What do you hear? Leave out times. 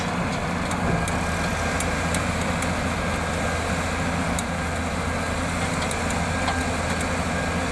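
Diesel engine of a Hyundai Robex 200W-7 wheeled excavator running steadily while it loads a dump truck, with scattered short sharp ticks over it.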